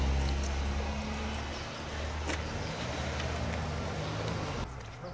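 A motor vehicle's engine running close by, a steady low hum that starts abruptly and drops away about five seconds in.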